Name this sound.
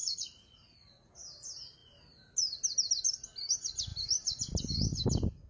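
white-eye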